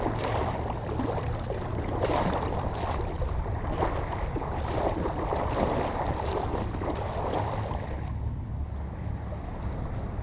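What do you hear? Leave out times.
Shallow water splashing and sloshing while a hooked speckled trout is led in and landed, over a steady low wind rumble on the microphone.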